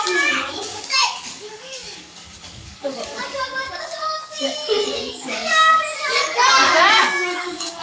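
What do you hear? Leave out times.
Casual chatter of several women and children's voices talking over one another, none of it clear enough to follow.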